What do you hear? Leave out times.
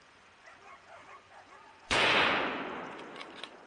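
Hunting dogs baying and yelping in the distance.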